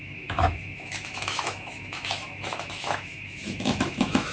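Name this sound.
paper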